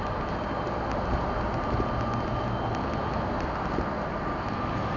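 City street traffic: a steady low rumble of vehicles on the roadway.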